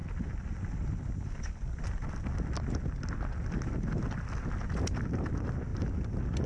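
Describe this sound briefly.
Wind rumbling on the microphone as a mountain bike descends fast, with the tyres rolling over loose dirt and stones and the bike rattling in many small clicks and knocks.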